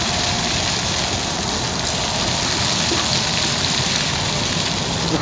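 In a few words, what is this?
wind noise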